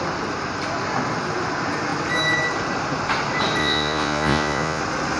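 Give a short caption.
Steady rushing noise of a moving vehicle, with a few brief thin high squeals.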